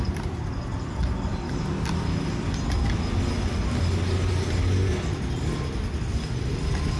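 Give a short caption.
A small close-quarters tubing cutter being turned slowly around soft copper refrigerant pipe, its wheel scoring the pipe wall, with a few light metallic clicks from the tool, over a steady low rumble.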